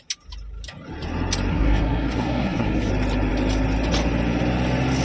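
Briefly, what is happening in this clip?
Moving truck heard from inside the cab.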